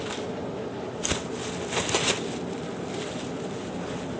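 Handling noise: a short cluster of rustles and light clicks about a second in, then a single small click near the end, over a faint steady background.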